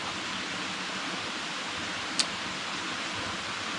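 Steady rush of a small mountain stream's flowing water, with a single sharp click about two and a half seconds in.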